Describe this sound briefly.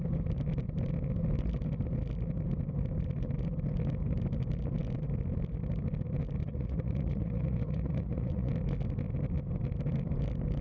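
Steady wind rushing over a bike-mounted camera's microphone while riding a road bike, mixed with tyre and road rumble, heaviest in the low end.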